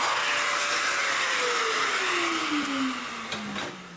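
Festool Domino joiner running with a steady rushing whine, then switched off about one and a half seconds in, its motor pitch falling steadily as it winds down and fades.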